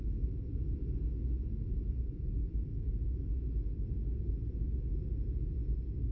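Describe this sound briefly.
Boeing 737 on final approach, heard from inside the cabin at a window seat: a steady low rumble of the engines and airflow.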